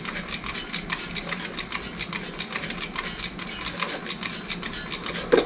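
Applicator rubbing olive oil around the inside of a stainless steel Instant Pot inner pot: quick, light scraping strokes several times a second over a steady low hum, with one short louder squeak or knock near the end.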